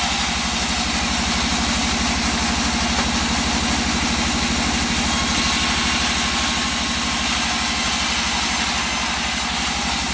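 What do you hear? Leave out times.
Large vertical bandsaw running steadily with a low motor hum, its blade ripping lengthwise through a thick board of old teak.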